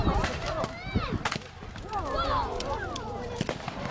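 Fireworks going off: a series of sharp bangs, with a close pair about one and a half seconds in and another pair near the end.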